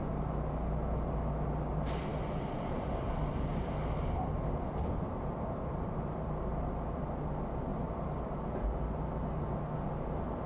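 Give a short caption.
Odakyu 1000 series electric train with a steady low hum from its equipment.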